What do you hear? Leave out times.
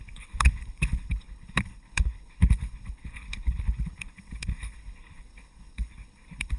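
Mountain bike rolling along a dirt singletrack trail: a low, uneven rumble from tyres and frame over the ground, with frequent clicks, knocks and rattles as the bike hits bumps, roots and twigs.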